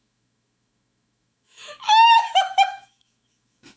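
A person's high-pitched squealing laugh, starting about two seconds in and breaking into three or four short shrieks within about a second.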